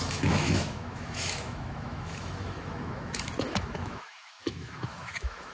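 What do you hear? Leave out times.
Handling noise of a phone being carried and set down.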